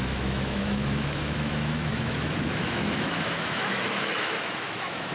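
A motor vehicle engine running with a steady low hum that fades out about halfway through, leaving a steady outdoor hiss.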